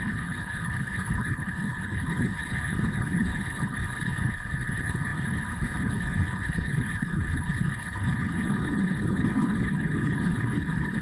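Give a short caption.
Adventure motorcycle engine running on the move, picked up by a camera mounted on the bike.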